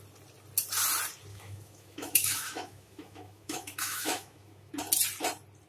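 Metal spatula stirring a thin, watery sauce in a wok: a sharp clink at the start, then scraping and sloshing strokes about every second and a half.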